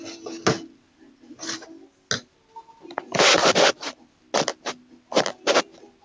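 Chopsticks and a plastic bowl being handled while eating: a scattered series of sharp clicks, taps and scrapes, with a louder clattering burst about three and a half seconds in.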